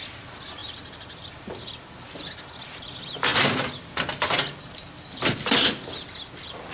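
Wooden desk drawer slid open and pushed shut, three loud scraping knocks about three, four and five and a half seconds in, the last the loudest. Faint birdsong twitters steadily behind it.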